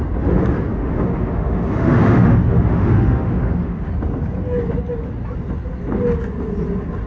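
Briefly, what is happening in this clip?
Keio 8000 series electric train running, heard from behind the driver's cab: a steady mix of motor and wheel-on-rail noise.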